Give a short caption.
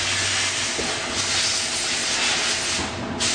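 Loud steady hissing rush with a faint hum underneath while a 2004 Ducati ST3 rear rim spins on a test rig for a runout check.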